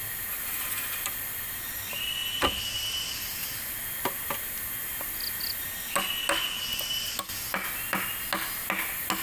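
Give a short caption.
A blade chopping at green bamboo poles.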